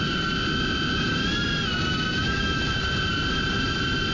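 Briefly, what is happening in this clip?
DJI Avata FPV drone's Axis C175 motors and propellers whining steadily in flight.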